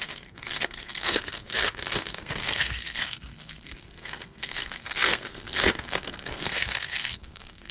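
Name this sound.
card pack wrapper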